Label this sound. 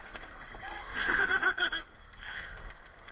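voice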